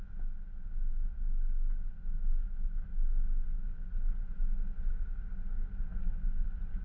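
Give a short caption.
Pickup truck driving along a rough dirt track towing an off-road camper trailer: a steady low engine and road rumble.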